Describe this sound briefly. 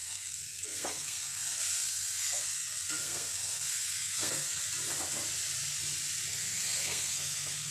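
Chicken and potato pieces sizzling as they roast in masala in a steel kadai.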